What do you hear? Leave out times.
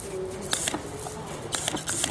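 Two kelpie-collie cross sheepdogs running about on grass: irregular short scuffs and rustles.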